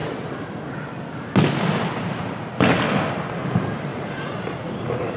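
Aerial fireworks shells bursting: two loud bangs about a second and a quarter apart, each trailing off slowly, with fainter pops before and after.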